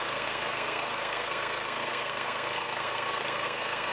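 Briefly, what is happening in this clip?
Small engine of a compact tracked green onion field machine running steadily as it travels along the rows, an even mechanical sound that does not change.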